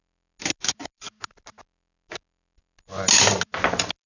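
Backgammon checkers and dice clicking on the board, a few light clicks, then a louder clatter about three seconds in as a pair of dice is rolled onto the board, with a couple more clicks as they settle.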